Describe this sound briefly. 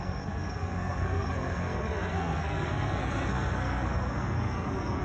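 Roadside night ambience: a steady low traffic rumble.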